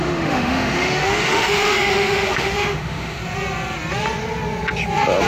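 Quadcopter drone propellers whining, the pitch dipping and rising as it manoeuvres, with a sharp click near the end.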